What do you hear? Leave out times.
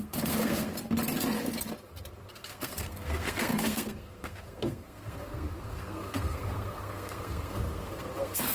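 A plastic ice box and its ice being handled.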